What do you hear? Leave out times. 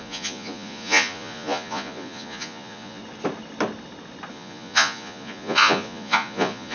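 Irregular clicks, taps and knocks of hands and hand tools working on plastic clips, hoses and connectors around a car's throttle body and intake manifold under the hood.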